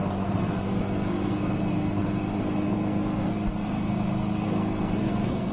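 Suzuki GT250 two-stroke parallel-twin engine running at a steady cruise under way, its pitch holding level with no revving.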